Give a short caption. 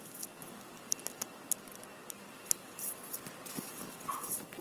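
Bubbles crackling and popping on the surface of a film-processing tank in a dip-and-dunk processor, the froth from the machine's gas-burst agitation.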